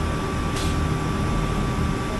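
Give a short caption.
Soda fountain dispensing cola into a plastic cup over a steady mechanical hum.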